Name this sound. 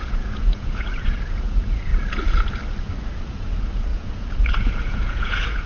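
kayak paddle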